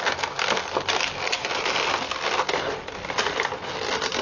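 Clear plastic clamshell packaging crinkling and crackling as it is pried open, with many quick snaps and clicks throughout.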